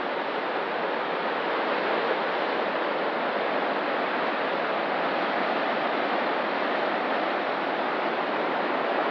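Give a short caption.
Ocean surf, a steady, even rush of water with no separate wave crashes standing out.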